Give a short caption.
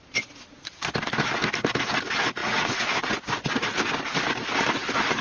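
A metal spoon stirring baking soda into water in a plastic tray.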